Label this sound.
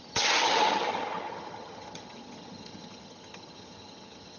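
gunshot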